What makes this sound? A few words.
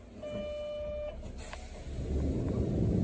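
beep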